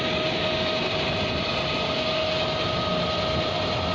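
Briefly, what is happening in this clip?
Concrete mixer pump running steadily, a constant mechanical drone with a steady high whine over it.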